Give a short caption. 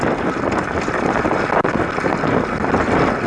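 Wind buffeting the microphone and steady road rumble from a camera riding low on a moving cycle in traffic, with frequent small knocks from bumps in the road surface.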